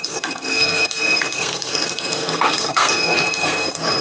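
Slotted steel spatula scraping and clinking against a black kadai as it stirs oil in the pan, in irregular short clicks and scrapes.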